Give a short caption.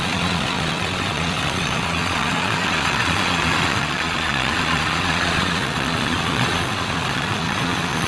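Diesel fire truck engines idling steadily.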